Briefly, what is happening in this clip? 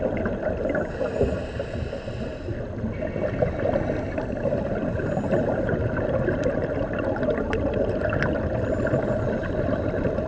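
Steady muffled underwater noise heard through a dive camera's housing, with a diver's scuba regulator breathing.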